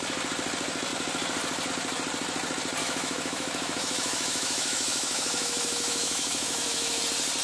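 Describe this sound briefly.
Single-cylinder diesel engine of a mobile circular sawmill running steadily, driving the saw.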